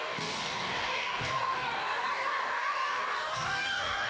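Volleyball struck three times during a rally in a gym: dull thumps about a second apart, then a third some two seconds later. Players shout near the end.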